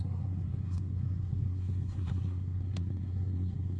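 A steady low mechanical drone throughout, with a few sharp metallic clicks from a wrench working the clutch adjuster lock nut of a Harley-Davidson Softail's derby-cover clutch adjuster.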